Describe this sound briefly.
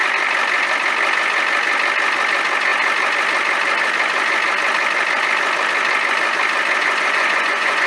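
1993 Ford F-350's 7.3-litre IDI V8 diesel idling steadily after a cold start.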